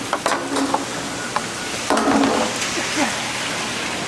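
Live gizzard shad flapping in a wire-mesh scoop net, giving a few sharp clicks and rattles, over a steady hiss of running water from the fish tanks.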